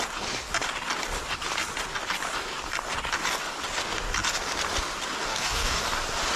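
Cross-country skis sliding and scraping along groomed classic tracks, with poles planting in the snow: a continuous run of rough, irregular scraping strokes.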